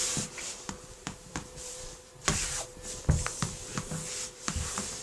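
Scattered soft taps and knocks with bits of rustling, a toy doll being moved about on a wooden floor and handled close to the microphone, over a faint steady hum.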